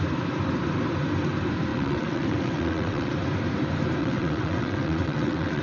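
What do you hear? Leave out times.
Pot of vegetable soup at a rolling boil, a steady bubbling rumble, with a few light clicks of a metal ladle against the pot as leaves are pushed into the broth.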